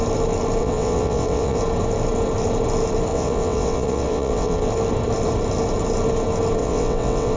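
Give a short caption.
Electric pottery wheel running at a steady speed, its motor giving a constant hum with one steady mid-pitched tone.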